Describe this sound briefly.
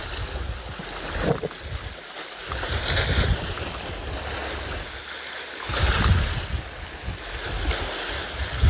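Wind buffeting the microphone in gusts, over small sea waves washing and splashing against a rocky shore.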